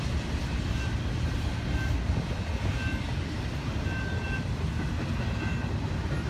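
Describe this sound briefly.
Double-stack intermodal freight train rolling steadily past a level crossing: a continuous low rumble of railcar wheels on the rails.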